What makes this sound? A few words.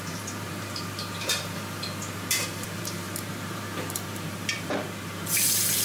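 frying food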